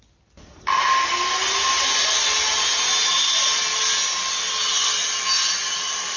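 Small handheld electric saw cutting a wooden trim strip, starting suddenly about half a second in with a steady whining cut, then easing off near the end.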